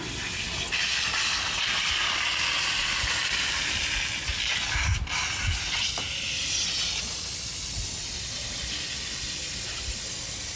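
Water running from a garden hose, flushing out a wild boar's intestines: a steady hiss and splash that starts about a second in and is loudest over the next couple of seconds, then settles lower, with a few soft knocks about halfway.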